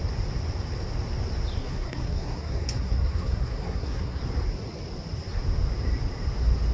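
Outdoor night ambience: a steady high insect drone, like crickets, over a low, uneven rumble, with a few faint ticks.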